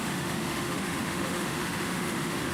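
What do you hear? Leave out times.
Kubota crawler combine harvester running steadily under load as it cuts rice, a dense even machine hum of engine and threshing gear.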